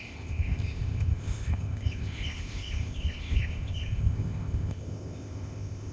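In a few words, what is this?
bird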